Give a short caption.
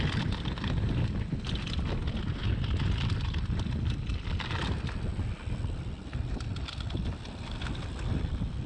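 Wind buffeting an action camera's microphone over the rumble of mountain bike tyres rolling fast on a dusty dirt trail, with small rattles and knocks from the bike over bumps.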